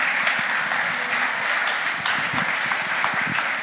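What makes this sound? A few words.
applause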